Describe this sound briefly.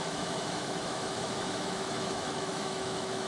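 CNC wood lathe's router spindle milling spiral flutes into a turning wooden column: a steady high motor whine over the rough hiss of the bit cutting wood.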